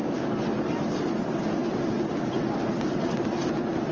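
Steady, unchanging engine and airflow noise of an airliner in flight, heard inside the cabin.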